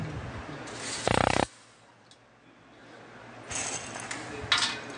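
A corded electric screwdriver runs briefly, about a second in, driving a screw home. Later, plastic rustles and small plastic parts click.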